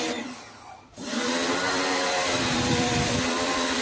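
Total 1400-watt electric pressure washer running, its motor and pump humming under the hiss of the high-pressure water jet striking a wall. The hum dies away about half a second in and starts again about a second in.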